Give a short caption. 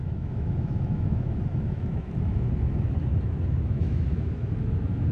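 Diesel coach bus engine running with a steady low rumble, heard from inside the passenger cabin.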